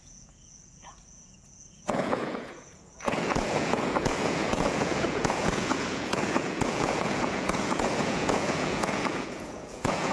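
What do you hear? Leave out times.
A quiet stretch with a steady high insect trill.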